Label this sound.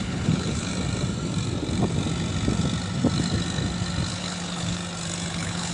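tractor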